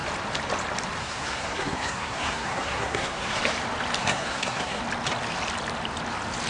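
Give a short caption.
Steady rush of flowing river water, with scattered light splashes and drips.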